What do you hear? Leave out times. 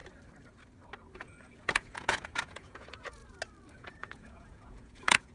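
A rice paddle knocking and scraping against an enameled cast-iron cocotte and plastic containers as cooked rice is scooped out. It comes as clusters of sharp clicks and taps.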